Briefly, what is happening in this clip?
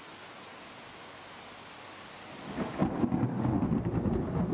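Steady rain hisses.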